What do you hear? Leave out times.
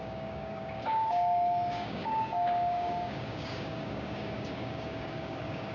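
MTR Island Line M-Train running, with a steady tonal whine over the running noise.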